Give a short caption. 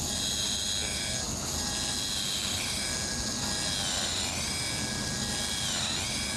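Endodontic motor's contra-angle handpiece spinning a V-Taper 2H rotary file in a molar's root canal.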